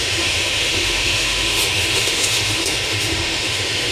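Mutton masala sizzling steadily in oil in an aluminium pressure cooker on a low gas flame, with a few faint pops.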